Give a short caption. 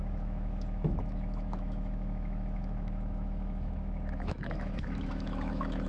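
John Deere 1025R compact tractor's three-cylinder diesel running steadily.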